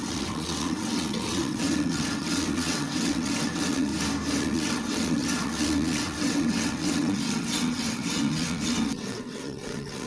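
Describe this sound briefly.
A hand file rasping back and forth along the edges of a clamped stack of handle pieces in steady, repeated strokes, shaping them to one profile.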